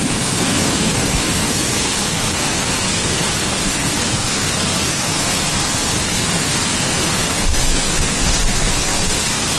Water gun garden hose